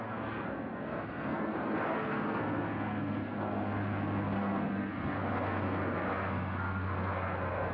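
Bombardier airliner's engines at takeoff power as it takes off and climbs away: a loud, steady rushing roar with a low steady hum beneath, growing louder about one and a half seconds in.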